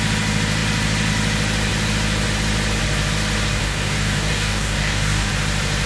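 2015 Subaru Forester's 2.5-litre flat-four engine idling steadily and a bit high just after starting, heard from inside the cabin.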